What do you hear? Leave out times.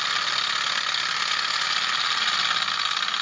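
Sunnytech two-cylinder hot-air Stirling engine running steadily now that it is hot, its pistons and flywheels turning and rubber-band belts driving the built-in generator, with a thin, steady high-pitched whine.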